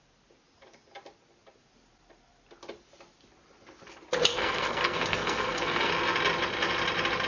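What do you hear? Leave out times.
Scattered clicks and knocks of metal parts being handled.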